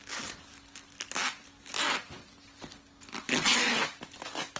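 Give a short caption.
Plastic bubble wrap crinkling and rustling in irregular loud bursts as hands wrap it around a cardboard box and press it down.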